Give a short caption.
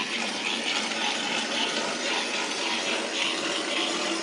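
OO gauge model train running on the layout track: a steady whirring rumble of motor and wheels on rail.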